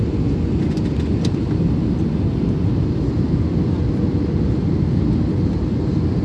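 Steady low rumble of airliner cabin noise from a seat over the wing, with jet engines and airflow, on landing approach.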